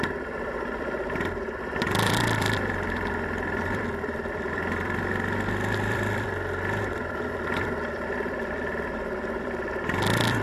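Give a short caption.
ATV (quad) engine running under way, its note swelling and easing with the throttle.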